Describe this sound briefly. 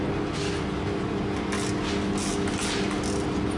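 Irregular clicks and small metallic knocks from a ratchet and hand tools as the compression tester is unscrewed from one cylinder of a VW 2.0 TDI diesel head and fitted to the next. A steady low multi-tone hum runs underneath.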